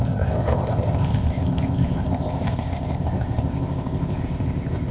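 Dodge SRT Hellcat's supercharged V8 running at a steady speed, a loud, constant low drone that holds one pitch throughout.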